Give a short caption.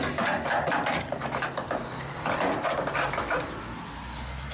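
Long screwdriver scraping and prying hardened old body-cavity foam out of a rusted sheet-steel pillar, in irregular scrapes and knocks as the blade grinds the foam and strikes the metal.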